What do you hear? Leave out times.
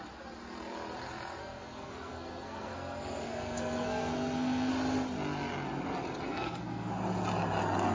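Several V8 Crown Victoria-style stock cars running laps of a short oval track.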